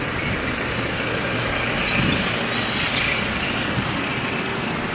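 Steady outdoor roadside ambience: a low rumble that swells briefly about two seconds in.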